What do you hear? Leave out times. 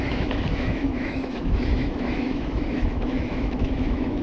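Wind buffeting the microphone of a handlebar-mounted camera on a mountain bike moving fast along a dirt track, a gusty low rumble over the noise of the bike rolling on dirt.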